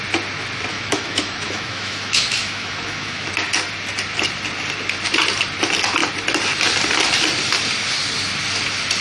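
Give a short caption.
Small clicks and taps of plastic and metal parts being handled while an LED projector is taken apart.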